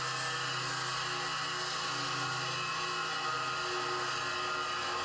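Angle grinder grinding a seam in steel plate, running steadily with a constant whine over the rasp of the disc on the metal.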